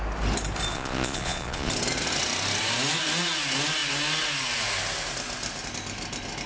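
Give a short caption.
Husqvarna 365 chainsaw's two-stroke engine running.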